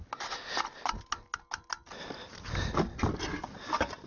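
Gloved hands working a part loose on a fire-damaged snowmobile: a quick run of small clicks and knocks during the first two seconds, then irregular rubbing and knocking of parts being handled.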